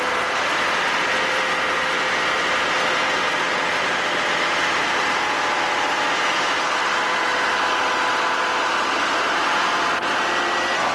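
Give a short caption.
Pacific Tek vacuum excavator running steadily with a whine of several tones, its suction wand sucking up soil from a hole.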